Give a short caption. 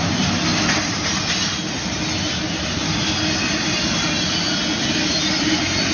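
Double-stack container well cars of a freight train rolling past close by: a steady rumble of steel wheels on rail with a few sharp knocks and a faint high wheel squeal.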